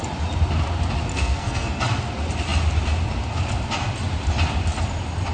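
Low-floor street tram, a Euskotren CAF Urbos, passing on embedded rails and moving away: a steady low rumble with a run of sharp wheel clicks over the track joints. A thin high whine comes in near the end as a bus draws near.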